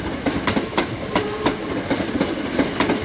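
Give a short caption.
Great Northern electric multiple unit running past at close range, its wheels clattering over rail joints.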